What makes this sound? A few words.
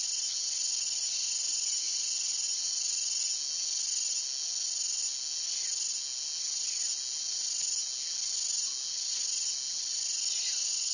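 insects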